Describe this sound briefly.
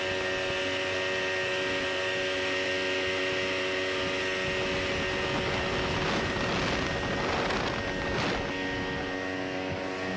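Twin outboard motors on a rigid inflatable boat running steadily at planing speed, around 33 mph, a constant engine drone.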